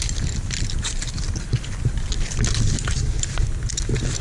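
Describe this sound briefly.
Metal carabiners and rope-wrench climbing hardware clinking and tapping as they are handled, many small sharp clicks. Under them runs a steady low rumble.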